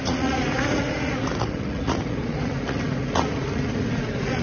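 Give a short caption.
Small quadcopter drones' motors and propellers buzzing overhead, the pitch wavering up and down with throttle.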